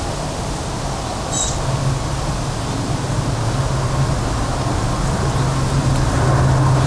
Off Whorlton Lane, Woolsington, UK - Area around source of Ouseburn
Recording in trees on bridle path off Whorlton Lane, near source of Ouseburn river near Newcastle Airport. Bird call in trees, wind in trees, aeroplane overhead. Recorded on Sony PCM-M10
Newcastle upon Tyne, UK, 21 August 2016